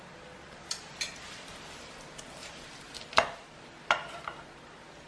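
Steel knife and fork carving a roast chicken in a glass baking dish: a handful of short, sharp clinks and taps of the cutlery against the dish, the loudest about three and a half seconds in.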